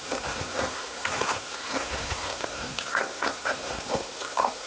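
A person chewing a mouthful of food with faint, irregular wet mouth clicks and small crunches.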